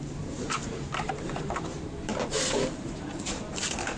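Clear plastic packaging crinkling and clicking as it is handled: a hard plastic tray and a thin plastic bag are pulled off a portable hard drive. The crackles come in irregular bursts, loudest in a cluster about halfway through.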